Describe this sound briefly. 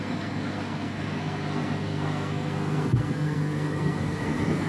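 Front-loading washing machine running with water still in the drum: a steady motor and pump hum, with a few knocks as the drum turns.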